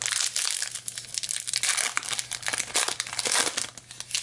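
Wrapper of a 2021 Bowman Hobby card pack crinkling and tearing as it is ripped open, a dense run of crackles.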